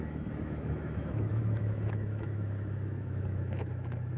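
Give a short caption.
An old Yamaha Vega's small four-stroke engine running steadily while the bike is ridden along a road.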